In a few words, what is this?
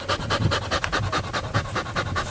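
dog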